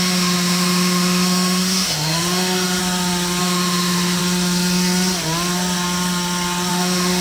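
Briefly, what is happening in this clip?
Two-stroke petrol chainsaw running at high throttle as it cuts through a large log.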